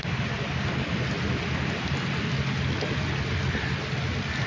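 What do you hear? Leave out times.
Water spray from several pop-up rotor sprinklers falling on a wet lawn and pavement, making a steady, rain-like hiss.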